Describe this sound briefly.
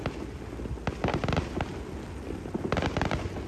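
Aerial fireworks going off: a long run of sharp bangs at an uneven pace, some in quick clusters, over a steady low rumble.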